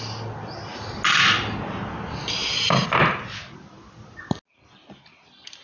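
Hand tools handled and set down on a workbench: a sharp clatter about half a second in, then two quick knocks a couple of seconds later and a faint click, fading to near silence near the end.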